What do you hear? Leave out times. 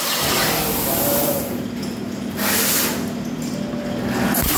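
CNC plasma cutter torch cutting steel plate.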